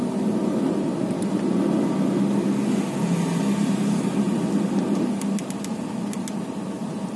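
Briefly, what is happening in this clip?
Steady low hum of a car idling, heard inside the cabin, with faint clicks now and then as the keys of a Nokia 1110 are pressed.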